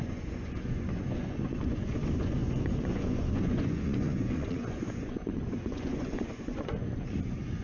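Mountain bike riding fast down dirt singletrack: wind buffets the microphone in a steady low rumble, with tyres rolling over dirt and scattered sharp rattles and knocks from the bike over bumps.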